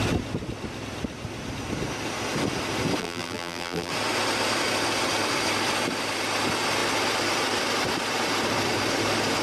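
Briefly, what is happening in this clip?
A 2004 Dodge Dakota's 3.7-liter V6 idling steadily, heard close up under the open hood.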